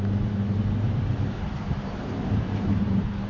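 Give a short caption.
Outdoor street ambience.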